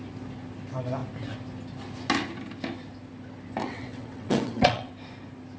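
Kitchen handling noise: a potato peeler, peeled potatoes, a plastic bowl and a wooden chopping board knocking and clattering, about half a dozen sharp knocks with the loudest about four and a half seconds in, over a steady low hum.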